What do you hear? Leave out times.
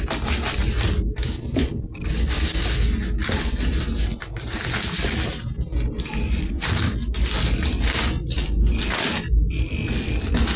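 Paper or plastic wrapping being handled and cut at a kitchen counter: irregular rustling and crinkling, with several sharp louder rips scattered through.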